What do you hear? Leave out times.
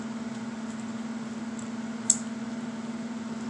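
A steady low hum under faint mouth clicks from someone chewing crunchy toast.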